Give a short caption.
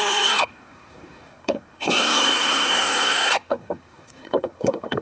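Ryobi brushless cordless drill spinning an 8mm socket to back out mower-deck cover bolts.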